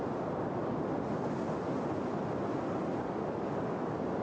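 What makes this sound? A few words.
ocean waves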